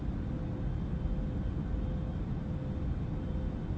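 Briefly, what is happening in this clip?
Steady airliner cabin noise: a deep, even rush with a faint steady hum running through it.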